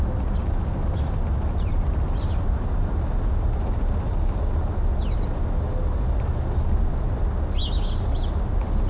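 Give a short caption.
American crows cawing: scattered short calls throughout.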